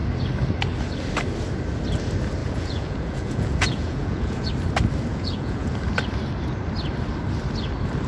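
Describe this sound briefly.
Outdoor city street ambience: a steady low rumble of road traffic, with scattered short clicks and brief high chirps over it.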